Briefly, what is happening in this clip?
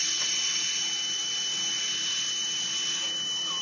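A DIY Arduino breathalyzer's buzzer gives a steady high-pitched beep over the hiss of breath blown through a straw onto its MQ-3 alcohol sensor.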